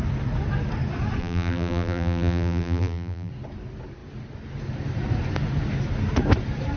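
Low, steady hum of a car moving slowly in traffic, heard from inside the cabin, with faint voices from the street. The sound drops away sharply for about a second around the middle, then returns, and there is a short click near the end.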